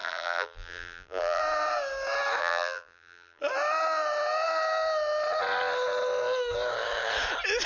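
Men laughing uncontrollably in long, high, held shrieks of laughter with a wheezing edge. A short shriek is followed by one of almost two seconds, then a brief silent gasp for breath past the middle, then a single unbroken shriek of about four seconds that sags slightly in pitch near the end.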